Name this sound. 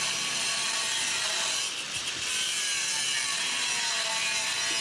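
angle grinder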